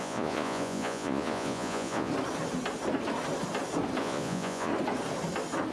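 Cross-compound steam mill engine running steadily: a continuous clatter of moving rods and valve gear with steam hiss, beating a little under once a second with the engine's revolutions.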